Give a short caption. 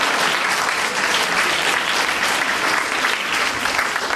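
Audience applauding.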